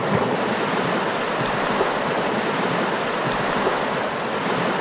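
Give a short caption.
Ocean surf.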